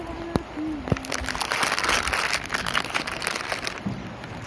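A plastic chip packet crinkling as it is handled, starting about half a second in and lasting a few seconds.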